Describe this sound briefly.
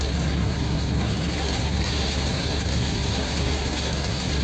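Steady engine and road noise heard from inside a vehicle's cabin, driving through very heavy rain, with rain on the roof and windscreen.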